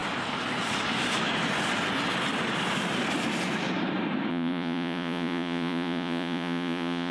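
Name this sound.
steam train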